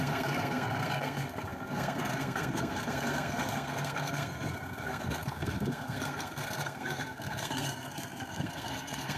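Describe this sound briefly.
Mahindra Yuvraj mini tractor's single-cylinder diesel engine running steadily under load while driving a rotavator through dry soil.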